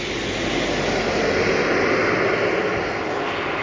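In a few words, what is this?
vehicle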